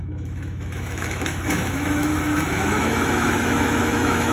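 Countertop blender switched on and blending a thick slushy mixture of orange juice, yogurt and honey: the noise rises and settles into a steady motor whine about one and a half seconds in, then stops right at the end.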